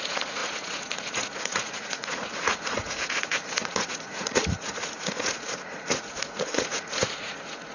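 Crinkling and rustling of white packing wrap as it is unwrapped by hand from a shipped item, with many irregular crackles and snaps.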